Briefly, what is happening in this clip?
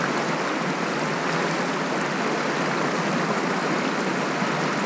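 Shallow, rocky mountain stream flowing over stones, a steady rushing babble heard from right at the water's surface.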